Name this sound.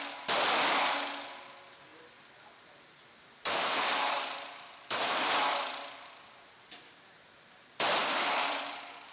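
pistol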